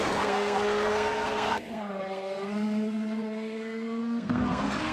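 Rally cars at full throttle. For the first two seconds a car runs loud with engine and tyre noise; this cuts off abruptly to a quieter, steady engine drone from a car not yet close. About four and a half seconds in, another car arrives loud, its engine revving up and down.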